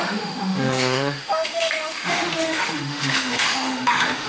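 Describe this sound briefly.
Plastic toys clacking and clattering as they are handled and knocked together, with a few sharp clicks.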